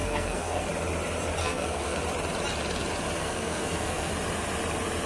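Fishing boat engines running steadily, with a low hum under the continuous wash of breaking surf.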